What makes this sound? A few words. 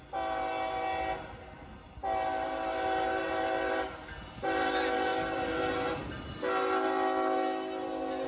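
train horn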